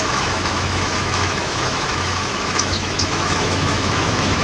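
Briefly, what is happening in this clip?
Steady rain falling on a wet wooden deck and rug, with occasional sharper drips.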